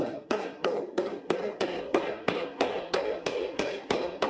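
Steel claw hammer driving a small white plastic fitting into a hole in a laminated wooden cabinet panel: quick, even hammer strikes, about three a second.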